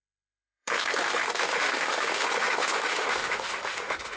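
Crowd applause, many hands clapping, cutting in suddenly about a second in and slowly fading away near the end.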